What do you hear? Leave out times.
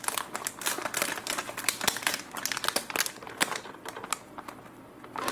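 Plastic cookie packet crinkling and crackling as it is handled and turned over in the hands, in bursts with a few quieter pauses.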